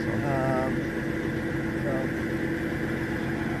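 Tractor engine idling steadily, a constant hum with a steady drone.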